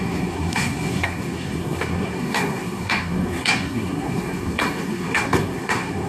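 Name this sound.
rebar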